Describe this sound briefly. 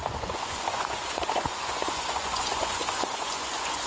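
Heavy rain falling, a dense steady patter of drops, with the level dipping briefly a few times.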